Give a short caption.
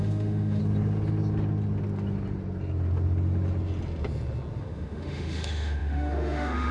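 Beef cattle mooing.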